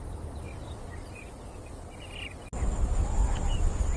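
Savanna nature ambience: faint scattered chirps at first. After an abrupt change about two-thirds of the way through, a steady high insect drone, like crickets, sits over a low rumble.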